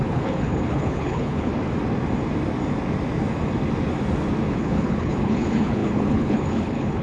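Boeing 777F's GE90 jet engines at taxi power: a steady rumble with a faint high whine.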